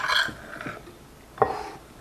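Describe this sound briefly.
A metal spoon scraping and clinking against a ceramic bowl as sauce is scooped out, in several short separate strokes with pauses between.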